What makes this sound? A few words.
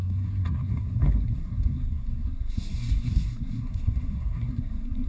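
boat engine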